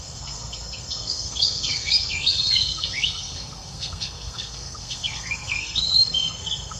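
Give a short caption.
Birds chirping in bursts of quick, high, downward-sweeping calls.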